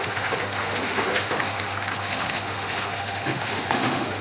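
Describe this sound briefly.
A large pot of onion base gravy cooking on a high heat: a steady watery bubbling hiss over a low hum, with scattered sharp clinks and knocks of pots and utensils.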